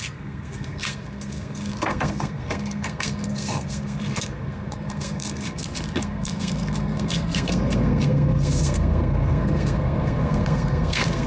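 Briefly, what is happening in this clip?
An Alabai (Central Asian Shepherd) puppy mouthing and chewing a paper flyer.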